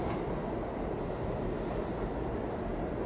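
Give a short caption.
R46 subway train arriving at an underground platform. It runs in with a loud rumble of wheels on rail that gradually fades as it slows, over a steady low hum. A falling whine comes from the motors as it draws to a stop.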